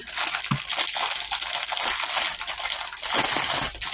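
Clear plastic bag crinkling steadily as it is handled and pulled open by hand.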